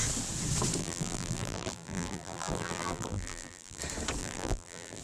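Branches and foliage rustling and scraping across a close-mounted camera as someone pushes through dense brush, with repeated sharp snaps and knocks; the loudest knock comes about four seconds in.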